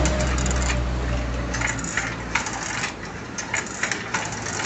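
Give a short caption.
Steel linkage of a hand-built manual rice transplanter being worked by hand: scattered light metallic clicks and rattles from the seed-pusher arms and their pivots.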